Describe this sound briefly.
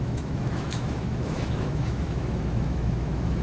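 Grooming shears snipping a Yorkshire Terrier's face hair in scattered single snips, over a steady low hum.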